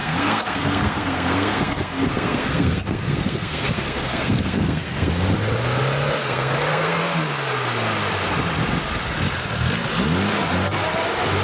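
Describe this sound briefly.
Off-road 4x4 engines revving up and down under load while driving through deep mud, the pitch rising and falling several times.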